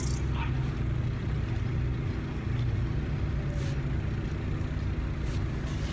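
A steady low engine hum that starts abruptly about a third of half a second in, with a few faint ticks over it.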